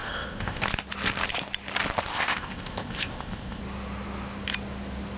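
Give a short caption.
Thin plastic carrier bag crinkling and rustling in irregular bursts as it is handled and opened and a plastic clear file is drawn out.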